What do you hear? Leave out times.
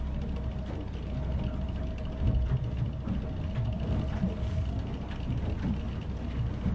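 Electric downrigger motor winding in its cable while a fishing reel is cranked, with mechanical whirring and clicking. Underneath is the steady rumble of the boat under way and the water.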